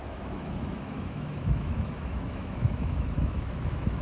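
Street traffic: a steady low rumble of vehicles on a small-town main street, with a couple of short low thumps about one and a half and two and a half seconds in.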